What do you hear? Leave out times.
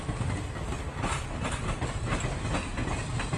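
Passenger coaches of an Indian Railways express train rolling past at speed: a steady low rolling noise with wheels clicking over rail joints throughout.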